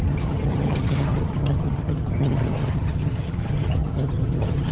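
Steady low rumble of a boat engine, with wind buffeting the microphone.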